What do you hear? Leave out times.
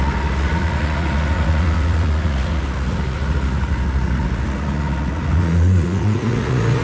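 Land Rover four-wheel drive's engine running low and steady.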